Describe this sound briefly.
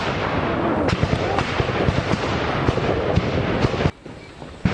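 Heavy gunfire, many sharp shots in quick succession and overlapping.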